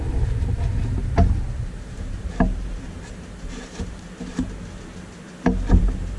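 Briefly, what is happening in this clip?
Small metal clicks and knocks from hand tools and parts while a selector rod joint is fitted on top of a BMW ZF five-speed transmission.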